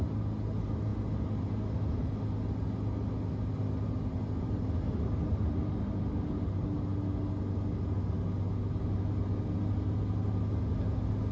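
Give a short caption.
Lotus Elise's Honda K20A2 2.0-litre four-cylinder engine running steadily while cruising, heard from inside the cabin along with road noise.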